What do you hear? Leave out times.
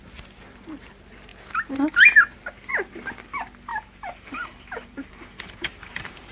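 Two-week-old English Springer Spaniel puppy whining.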